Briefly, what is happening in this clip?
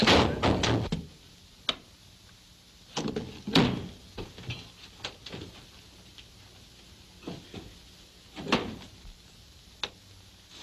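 Wooden knocks, thumps and scraping as a ceiling trapdoor into an attic is pushed open and things are moved about up there.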